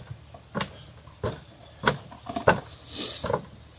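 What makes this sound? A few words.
footsteps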